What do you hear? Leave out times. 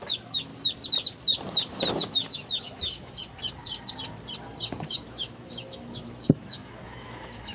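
Chicks peeping.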